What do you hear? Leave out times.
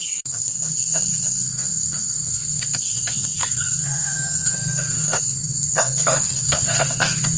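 Steady high-pitched drone of insects.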